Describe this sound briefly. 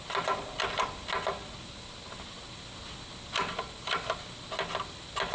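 Repeated clicks of a pushbutton on a Viking VFR-400 release control panel, each press a sharp click and release pair. About six presses come in quick succession.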